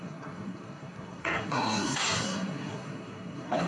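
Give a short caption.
Kitchen clatter: about six sharp, irregularly spaced knocks of cookware and utensils being handled or set down on a counter, over a steady low hum.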